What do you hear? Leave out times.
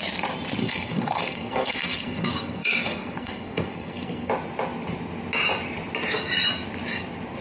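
Metal fork and spoon clinking and scraping against a plate while eating.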